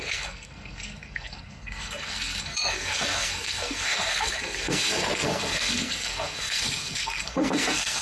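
Footsteps wading through floodwater over a wooden floor, sloshing and splashing, with sharper splashes about two and a half and four and a half seconds in and the loudest near the end.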